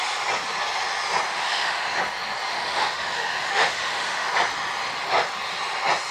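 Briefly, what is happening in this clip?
Narrow-gauge steam locomotive working hard with a freight train.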